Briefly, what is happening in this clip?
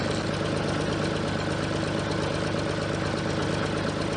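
Farm tractor's engine running steadily at an even speed while its front loader holds up a timber beam.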